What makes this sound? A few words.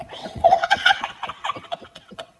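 laughter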